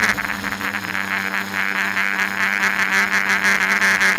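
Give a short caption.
A tricopter's three electric motors and propellers buzzing close to the microphone, their pitch rising and falling as the throttle changes through the aerobatics.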